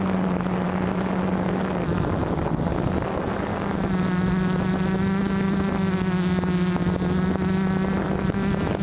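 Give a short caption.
Hobby King F330 quadcopter's brushless motors and propellers buzzing, heard from its onboard camera. The pitch holds steady.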